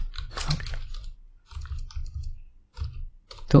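Typing on a computer keyboard: a quick run of separate keystrokes, irregularly spaced.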